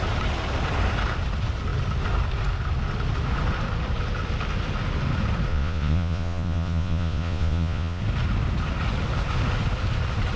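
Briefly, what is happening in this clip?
Wind buffeting a GoPro Hero 8 microphone and skis sliding on groomed snow during a steady downhill run: a continuous low rumble with a hiss over it.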